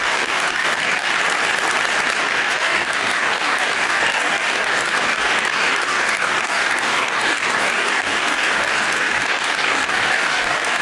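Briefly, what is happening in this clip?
Audience applauding: a long, steady round of clapping that keeps up without a break.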